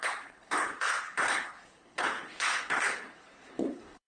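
Table tennis rally: the ball ticking back and forth between the paddles and the tabletop, about nine sharp clicks at an uneven pace, each with a short ring. Near the end comes a softer, duller knock.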